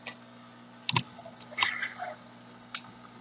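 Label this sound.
hand tools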